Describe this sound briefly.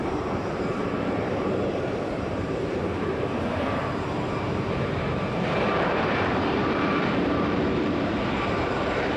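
Jet airliner engines running on the runway: a loud, steady rumbling noise.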